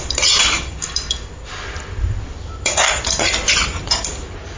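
A metal spoon scraping and clinking against cookware as fried vegetable mixture is scooped into a bowl of idli batter: two bursts of about a second each, at the start and about two and a half seconds in, and a shorter one near the end.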